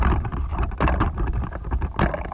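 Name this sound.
wind noise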